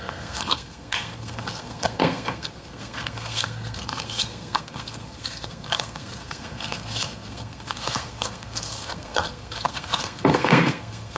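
Upper Deck hockey trading cards being thumbed through by hand, one card slid off the stack after another, giving soft, irregular clicks and brushing of card against card. There is a louder flurry of card handling near the end.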